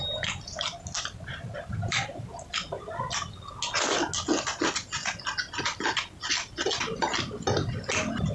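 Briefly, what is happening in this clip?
Close-miked eating: quiet chewing of fish and rice, with a fast, irregular run of small wet mouth clicks and smacks.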